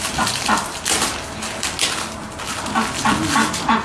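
A few sharp clicks about one and two seconds in, then short, low, wavering animal-like vocal sounds in the last second.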